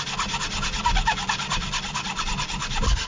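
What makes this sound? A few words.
hand saw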